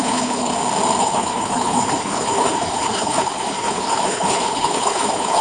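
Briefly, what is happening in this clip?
HO scale model coal train with sound-equipped diesel locomotives running past.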